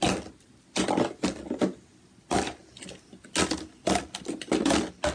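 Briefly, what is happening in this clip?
Small plastic PocketBac hand sanitizer bottles being handled and set down one at a time while being counted.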